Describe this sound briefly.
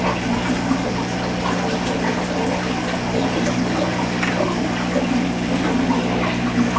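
Saltwater aquarium's water circulation running: steady trickling and bubbling water over a constant low hum.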